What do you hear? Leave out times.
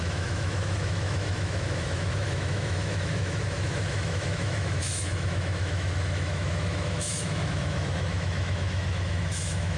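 Loaded autorack freight train rolling past: a steady, heavy low rumble.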